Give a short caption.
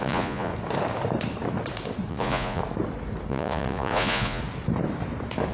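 Fireworks going off.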